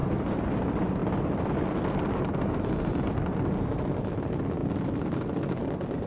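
Space Shuttle in powered climb: a loud, steady, dense crackling rumble from its solid rocket boosters and main engines.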